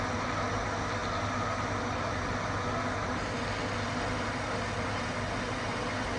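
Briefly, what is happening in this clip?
Metal lathe running and turning a steel bar for a steam nozzle: a steady machine hum with the noise of the cutting tool on the metal.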